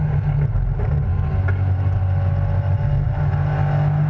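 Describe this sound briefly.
Race car engine running hard at racing pace, heard from inside the cockpit.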